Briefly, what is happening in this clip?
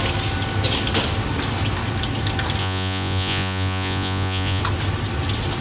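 Steady roar of a commercial gas wok range and its extraction, with liquid simmering in the woks.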